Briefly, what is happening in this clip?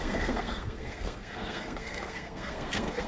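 Mountain bike descending a steep, loose dirt trail: tyres rolling and sliding over dirt and roots, with the chain and frame rattling and occasional sharp knocks over bumps, and wind rushing over the microphone.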